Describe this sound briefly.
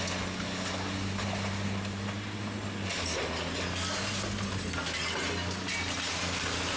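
Long-reach demolition excavator's diesel engine running under varying load, with concrete crunching and debris clattering as its jaws tear at the building.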